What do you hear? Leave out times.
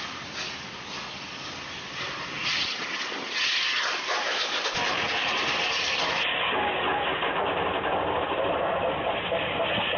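Steam locomotive of the Southern Railway Battle of Britain class, a three-cylinder Bulleid Light Pacific, on the move, with loud steam hiss and rapid exhaust beats.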